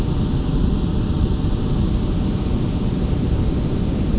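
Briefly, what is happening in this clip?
Monroe Institute Hemi-Sync binaural-beat audio.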